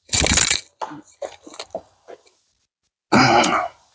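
A sharp, breathy grunt as a forehand disc golf throw is released, then a few faint crunches of footsteps on dry pine straw and twigs, and a second short groaning breath near the end at a shot that went badly.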